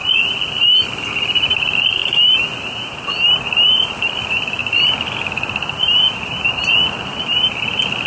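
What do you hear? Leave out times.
Night chorus of frogs and crickets: many high chirps overlapping into one continuous pulsing band, without pause.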